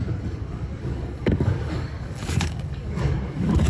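Sharp knocks and thuds of small items being handled and dropped back among the goods in a thrift-store bin: one about one and a half seconds in, another a second later, and a quick cluster near the end, over a low steady background rumble.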